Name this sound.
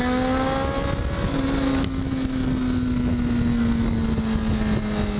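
motorcycle engine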